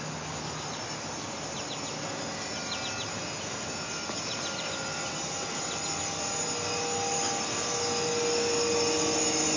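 Carrier 25VNA Infinity modulating heat pump's outdoor unit ramping up after start-up: a steady hum of several tones that slowly rise in pitch and grow louder over the second half.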